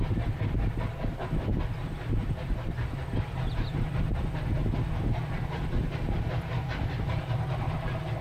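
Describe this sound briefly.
A passenger train's carriages and trailing diesel locomotive rolling past, the wheels clicking and rattling over the rail joints in a quick, regular pattern. Strong wind rumbles on the microphone throughout.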